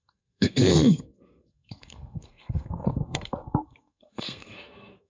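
A young woman's wordless hesitation close to a handheld microphone: a short hum falling in pitch about half a second in, then soft breathy sounds and small mouth clicks.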